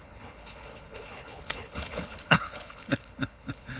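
Two dogs, a Bernese mountain dog and a flat-coated retriever, play-fighting on gravel: from about halfway through, a quick run of about five short, low grunts and growls, the loudest just past the middle, over paws scuffing on the stones.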